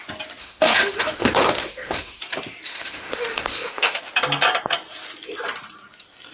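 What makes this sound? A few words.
voice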